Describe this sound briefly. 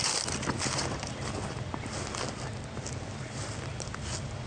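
Footsteps crunching and scuffing through dry fallen leaves.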